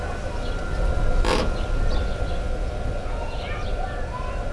Nowieczek, Nowieczek, Polska - gutter
a branch scratching a metal sheet gutter on the roof. gentle hum of a water pump in the background. power saw operating. kids playing in a homestead across the street. (roland r-07)